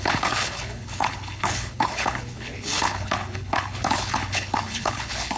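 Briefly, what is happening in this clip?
Handball rally.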